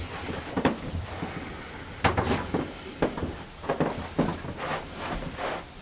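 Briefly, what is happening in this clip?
Large protective-filmed plastic sheet being handled by gloved hands: scattered soft knocks, flexing and rubbing as it is lifted, shifted and set against the front of a display case.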